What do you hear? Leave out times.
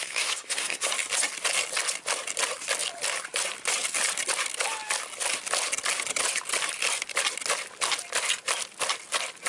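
Hands scrubbing shelled snail meat with salt in a clay pot, a dense, fast crackling as the salt grinds against the slimy meat to strip off its slime.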